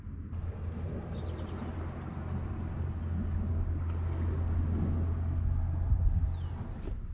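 Outdoor ambience: a steady low rumble with a few brief, high bird chirps scattered through it.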